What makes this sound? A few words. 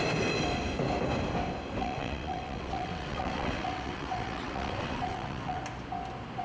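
train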